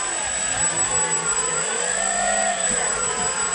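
Twin Turnigy 2826 2200 kV brushless motors spinning their propellers at low power. Their whine rises and falls in several crossing glides as the rudder stick, set to low rates, drives differential thrust, one motor speeding up while the other slows.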